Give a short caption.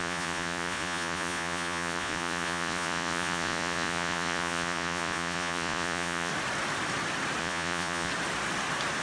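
Heavy rain falling steadily, splashing into rows of water-filled plastic buckets and tubs.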